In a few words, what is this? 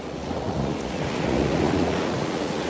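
wind noise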